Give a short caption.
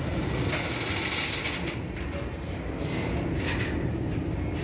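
Covered hopper freight cars rolling past close by: a steady rumble of steel wheels on the rails with clicking over the joints.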